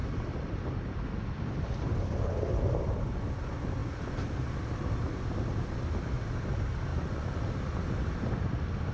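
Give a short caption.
Vehicle driving steadily along a gravel road: a constant low rumble of tyres and engine, with wind buffeting the microphone.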